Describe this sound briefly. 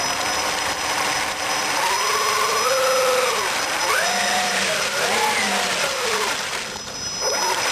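Electric motor of a 1/6-scale RC monster truck whining as its big tyres churn through pond water.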